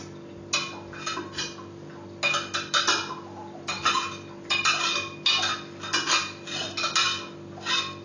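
A spoon scraping and clinking inside a copper still's column as spent lavender is dug out of it, in a string of irregular scrapes, each up to about half a second long.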